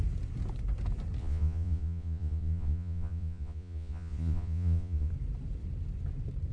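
Steady low rumble of a car driving along a wet road, heard from inside the cabin, with a few faint short squeaks in the middle.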